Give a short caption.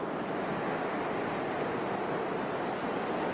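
Ocean surf washing in among shoreline rocks: a steady rush of water with no distinct breaks.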